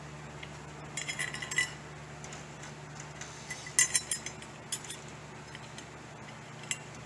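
Light metallic clinks and rattles of an aluminium backup spar and its small screws being handled against a cast-iron mill knee as the screws are started by hand, in clusters about a second in and about four seconds in, over a steady low hum.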